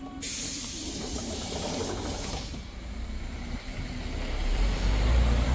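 A sudden burst of compressed-air hiss from a Hyundai New Super Aerocity city bus's air system about half a second in. Near the end its 290 hp CNG engine builds revs as the bus pulls away.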